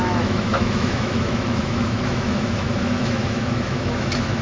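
A steady low hum and rumble, like machinery or a burner running, with a light click about three-quarters of a second in and a sharper click near the end.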